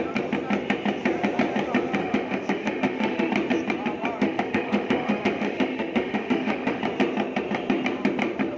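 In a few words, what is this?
temple percussion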